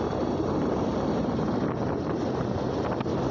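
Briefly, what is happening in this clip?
Steady wind rush on the microphone from riding pillion on a moving motorbike, with the bike's engine and tyre noise blended in.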